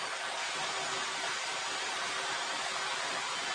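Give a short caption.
Bosch plunge router with a dust-extraction hose running steadily as it routes a slot for a floating tenon.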